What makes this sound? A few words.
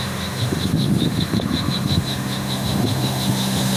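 insect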